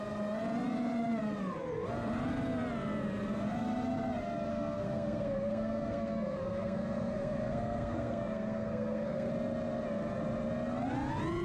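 Electric motors and propellers of a radio-controlled aircraft in flight, a steady whine whose pitch rises and falls with the throttle; it dips about one and a half seconds in, then climbs steeply near the end and drops off sharply.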